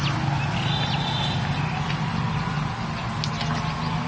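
Outdoor ambience: a steady low hum with a few short, high bird chirps, one about a second in, and a single sharp click a little past three seconds.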